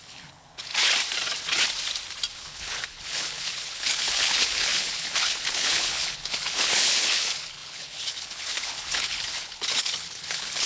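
Dry sugarcane leaves crackling and tearing as they are stripped down the stalks with a hand-held spring-metal cane stripper. The strokes come one after another with brief pauses between them.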